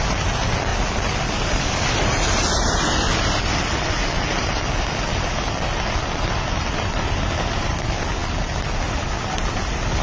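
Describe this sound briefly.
Muddy floodwater cascading down a hillside in a loud, steady rush, with wind buffeting the microphone.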